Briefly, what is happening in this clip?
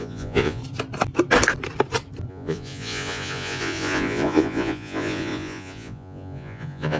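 Liquid laundry detergent pouring into containers, among many short clicks and knocks of plastic bottles, caps and a glass jar lid being handled on a countertop.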